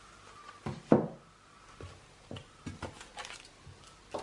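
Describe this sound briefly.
Hands handling a cardboard shipping carton and small boxed products, giving a series of light knocks and taps.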